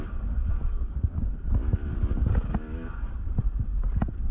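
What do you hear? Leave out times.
Yamaha two-stroke dirt bike engine revving up and down hard and unevenly as the bike is ridden on a trail, with frequent sharp knocks and clatter.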